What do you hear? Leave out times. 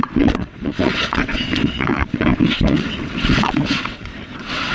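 Gear and clothing rustling and knocking close against a body-worn camera as the shooter moves.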